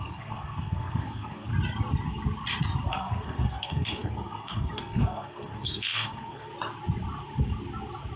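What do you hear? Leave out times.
Plastic bubble wrap crinkling as it is handled and pulled off items unwrapped from a parcel.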